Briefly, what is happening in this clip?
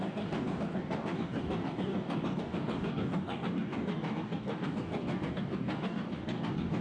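Passenger coaches of a steam-hauled train rolling past, their wheels clattering steadily over the rails.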